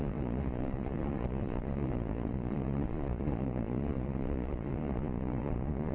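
Steady rumble of a motorcycle ride: wind buffeting the bike-mounted camera's microphone over the motorcycle's running engine, with no change in pace.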